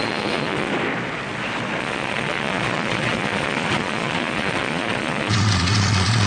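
A dense, crackling rush of noise from burning buildings. About three-quarters of the way through it cuts abruptly to a military jeep's engine running with a steady low hum.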